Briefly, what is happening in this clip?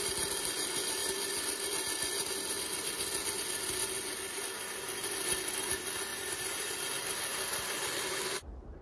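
Makita GA5030R 125 mm angle grinder cutting steel plate, its pitch wavering as the load changes.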